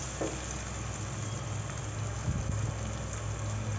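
Chopped onions sizzling steadily in hot oil in a kadai, with a few light knocks against the pan about half a second in and again past the middle.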